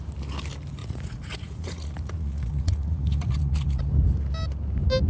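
A spade cuts into turf and soil with crunching and crackling. About two thirds of the way in, the XP Gold Maxx Power metal detector gives several short, high-pitched beeps as its coil passes over the freshly dug spot. This is the clean target tone, with no low iron grunt.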